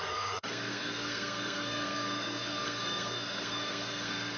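Steady whirring hum of a small electric motor, with a few fixed tones in it. It cuts out for an instant just under half a second in, then carries on.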